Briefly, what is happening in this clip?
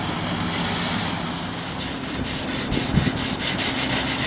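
Steam hissing as it escapes around the small engine of a propane-fired steam launch while its valves are worked, with a few sharp clicks and knocks.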